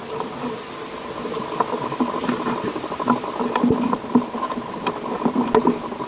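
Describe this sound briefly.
Muffled underwater water noise with scattered sharp clicks.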